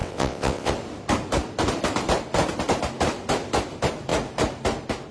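A rapid volley of gunshots, sharp cracks about four or five a second.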